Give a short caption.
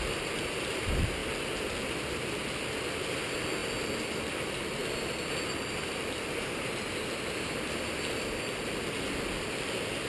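Skyartec Wasp V3 electric RC helicopter in flight: a steady whirring rush from the rotor with a faint high motor whine that rises and falls.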